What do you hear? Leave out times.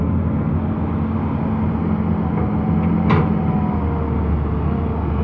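Tracked hydraulic excavator's diesel engine running steadily as the machine swings and digs into soil.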